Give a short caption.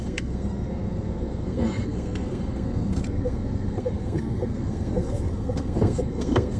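Steady low rumble of a car heard from inside the cabin, slowly growing louder, with a few faint clicks.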